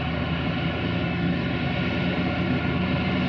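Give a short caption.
M62 (class 628) diesel locomotive's two-stroke V12 engine running while the locomotive shunts.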